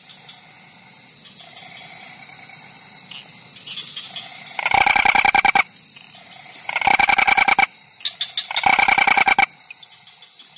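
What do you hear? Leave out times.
Double crested toad (Ingerophrynus biporcatus) calling.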